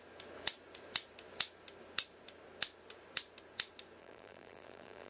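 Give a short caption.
Piezo grill igniter being clicked repeatedly, each click firing a high-voltage spark into the probe under test.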